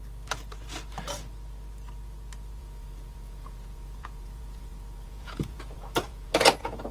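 Scattered light clicks and ticks of hand soldering on a small CD-player circuit board, over a steady low hum. A louder cluster of clicks and knocks comes near the end, after the soldering iron has been set back in its stand.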